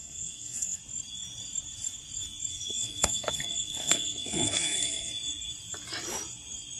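Evening insect chorus: a steady high-pitched chirring of crickets and other insects, with a few faint clicks scattered through it.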